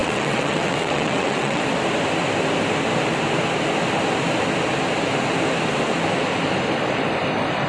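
Steady rushing of sea water and wind along a moving ship, heard from its deck. The highest hiss thins out about six and a half seconds in.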